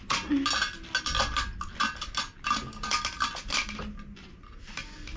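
Metal cutlery and dishes clinking: a quick run of ringing clinks, busiest in the first four seconds and thinning out towards the end.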